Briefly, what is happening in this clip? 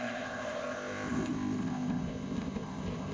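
Portable fire pump's engine running steadily.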